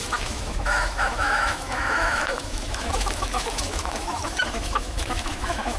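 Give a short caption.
A large flock of free-range chickens clucking and calling together.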